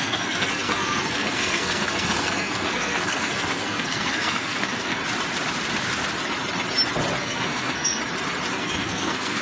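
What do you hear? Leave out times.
JDZ-120P automatic bottle cartoning machine running continuously, a steady dense mechanical noise.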